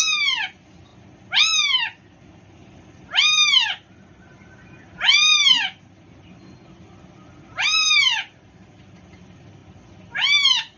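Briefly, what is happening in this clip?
Alexandrine parrot calling: a few sharp rising calls.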